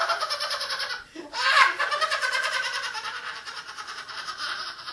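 A high-pitched, rapid pulsing laugh voiced as a crazy alien creature, in two bouts: a short one, then after a brief break a second, louder one that slowly trails off.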